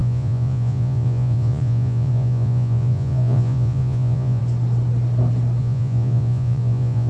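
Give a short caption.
Domestic cat purring steadily and loudly while being scratched under the chin.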